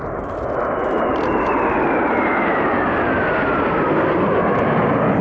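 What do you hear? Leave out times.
Kawasaki T-4 jet of the Blue Impulse team making a loud pass.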